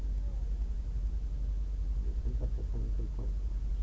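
Steady low rumble, with faint murmured speech in the middle.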